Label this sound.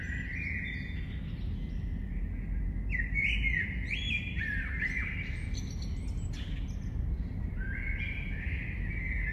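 bird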